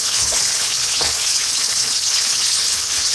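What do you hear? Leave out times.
Flour-dusted whole sardines shallow-frying in hot sunflower oil in a skillet: a steady, even sizzle.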